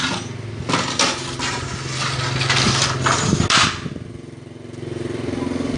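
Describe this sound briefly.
Aluminium channel frame and plywood panel being handled and fitted together, scraping and rattling on a tiled floor in short bursts, with a few sharp metallic knocks.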